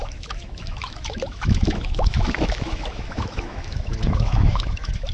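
Water splashing and sloshing, irregular and choppy, as a large fish thrashes at the surface in shallow water against a bamboo polo fish trap.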